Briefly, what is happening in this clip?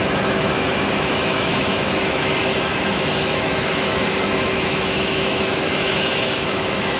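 Jet engines of an Airbus A320 (IAE V2527-A5 turbofans) running with a steady, loud rushing noise and a high whine.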